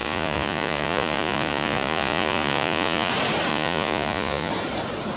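Sea surf breaking and washing up the sand beach, a steady rushing noise that eases slightly near the end.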